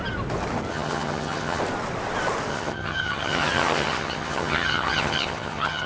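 A flock of gulls calling: many short, overlapping cries that rise and fall in pitch, thickest in the second half, over a steady noisy wash of splashing water and wingbeats.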